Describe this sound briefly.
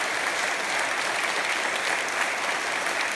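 Long, steady applause from an audience, many hands clapping at once.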